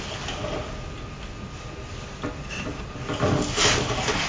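Rustling and crinkling of a Plastigauge strip's paper sleeve handled in gloved hands as a piece is broken off, loudest between about three and a half and four and a half seconds in.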